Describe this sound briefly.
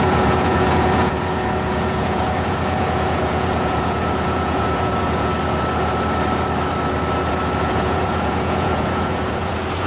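Tractor engine and a trailed carrot harvester running steadily, a continuous machine hum.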